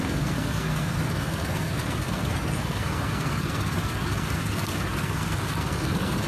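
Sugarcane juicing machine's motor running steadily as sugarcane stalks are fed through its crushing rollers.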